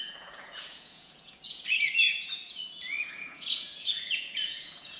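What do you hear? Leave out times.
Several songbirds singing and calling.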